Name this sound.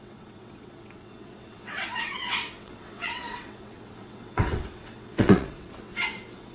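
cat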